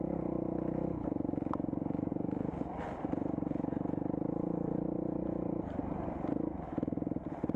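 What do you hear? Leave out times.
Enduro motorcycle engine running at fairly steady revs.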